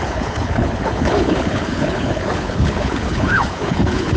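Small waves washing onto a sandy beach and water splashing as people kick through the shallows, with wind rumbling on the microphone.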